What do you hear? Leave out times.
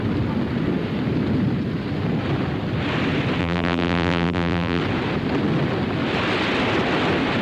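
Avalanche sliding down a mountainside: a continuous deep rumble that begins suddenly.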